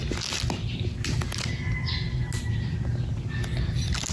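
Pages of a small paperback storybook being handled and turned: faint paper rustles and light clicks, with a pair of louder rustles near the end.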